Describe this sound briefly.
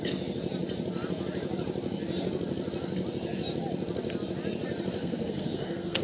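Crowd of spectators chattering over a steady low hum.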